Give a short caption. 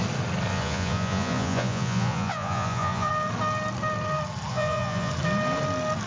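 Several demolition derby cars' engines running and revving, rising and falling in pitch.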